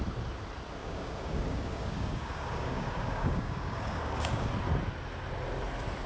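Wind buffeting the microphone over a steady rumble of road traffic.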